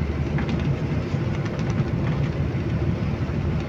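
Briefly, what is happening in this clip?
Steady low rumble of an intercity coach on the move, engine and road noise heard from inside the passenger cabin, with faint scattered ticks.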